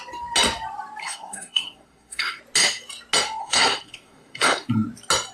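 Metal spoons and forks clinking and scraping against ceramic plates while eating: a string of sharp, irregular clinks, one leaving a brief ringing tone.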